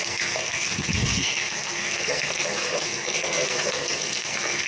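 Water running from a sink tap into the basin and splashing over hands being rinsed, with one short low thud about a second in.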